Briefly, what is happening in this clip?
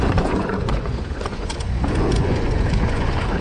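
Mountain bike rolling down a dirt singletrack: tyres crunching over dirt and roots, with frequent rattles and clicks from the bike and a steady low rumble of wind on the microphone.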